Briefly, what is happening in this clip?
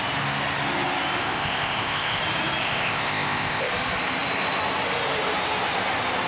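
A packed baseball stadium crowd cheering, a loud and steady roar that does not let up, celebrating the home team's walk-off win.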